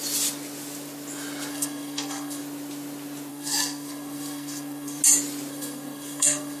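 Metal frame tubes of a baby cradle clinking and knocking as they are handled, with three sharp knocks in the second half, over a steady low hum.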